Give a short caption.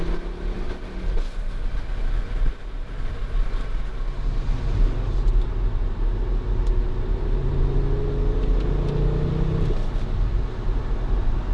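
Volvo S60R's turbocharged five-cylinder engine heard from inside the cabin, pulling with its pitch climbing steadily.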